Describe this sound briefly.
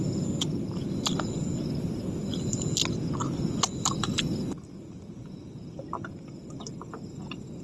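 Someone eating ghost crab and rice by hand: scattered sharp clicks and clinks of crab shell and plate.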